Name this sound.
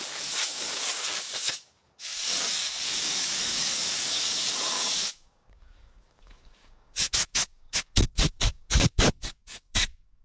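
sandblaster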